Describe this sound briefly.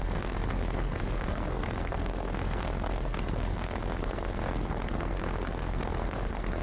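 York Affinity Series 3S 3.5-ton central air-conditioner condensing unit running, its condenser fan blowing air straight up past the microphone. The result is a loud, steady rush of air over a deep, even rumble.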